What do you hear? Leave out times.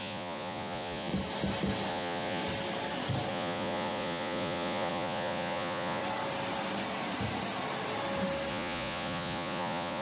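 Prolux X8 Elite backpack vacuum running steadily with a whine, its power brush worked over a sealed rubber-backed mat.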